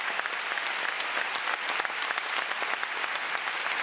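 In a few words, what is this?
audience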